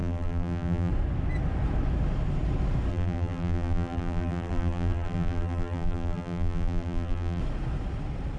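Car driving on a dirt road, heard from inside the cabin: a steady low rumble of engine and tyres, fading out near the end.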